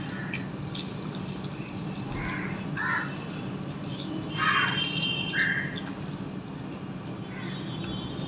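Fingers mixing rice into soft, mushy raw papaya curry on a steel plate: wet squishing and small sticky clicks, with a few louder squelches.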